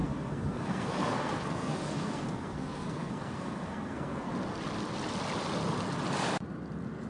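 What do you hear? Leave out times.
Ocean waves breaking and washing on a beach.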